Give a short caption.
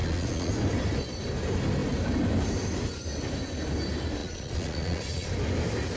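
Union Pacific freight train cars rolling past: a steady din of steel wheels on rail with scattered clacks and a faint high-pitched wheel squeal.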